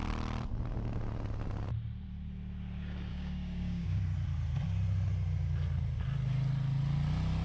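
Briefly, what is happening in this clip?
KTM 790 Duke's parallel-twin engine, heard from on the bike, pulling hard up through the revs and easing off the throttle for bends, its pitch climbing and falling several times.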